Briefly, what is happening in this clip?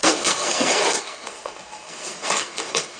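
Cardboard box being opened and handled, its flaps pulled and rubbed in a string of sharp rustles and knocks.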